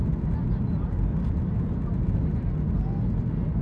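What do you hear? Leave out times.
Steady low roar of a Boeing 737-800's engines and airflow, heard inside the passenger cabin on final approach.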